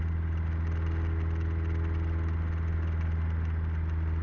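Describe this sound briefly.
Cessna 172's piston engine and propeller running at a steady drone, heard inside the cabin in flight.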